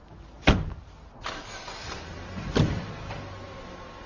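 Two car doors slamming shut about two seconds apart, the first the louder, with a softer rustle or thud between them and a low steady hum beneath.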